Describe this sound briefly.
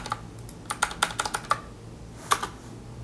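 Computer keyboard keys clicking in irregular bursts.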